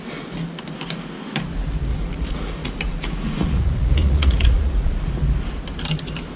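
Scattered light clicks and taps of a small hand tool working on a Sanden 709 automotive A/C compressor, with a low rumble of handling noise from about a second in as the compressor is held and shifted on the bench.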